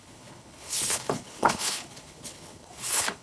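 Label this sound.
paper cards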